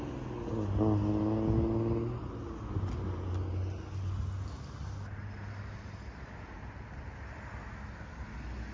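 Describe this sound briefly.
Cars accelerating away one after another, each engine rising in pitch as it goes up through the gears.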